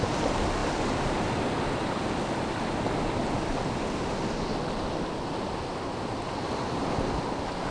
Soundscapes > Nature
Beach CloseUp XY MN
Tascam dr-100mkiii Rhode mono mic